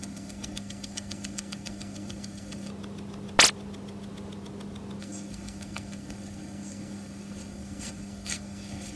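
Minuet kitten scratching its neck with a hind paw: a fast run of faint ticks, about eight a second, over a steady low hum. A single loud, sharp click about three seconds in.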